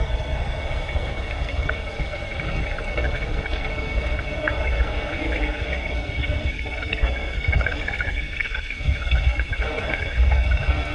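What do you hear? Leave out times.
Water bubbling and trickling in an aquaculture fish-rearing tank, heard from under the surface: a steady low rumble with a faint steady high whine and many small crackling ticks.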